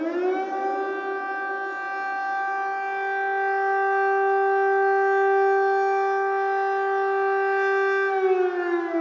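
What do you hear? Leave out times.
Air raid siren sounding an air-attack warning.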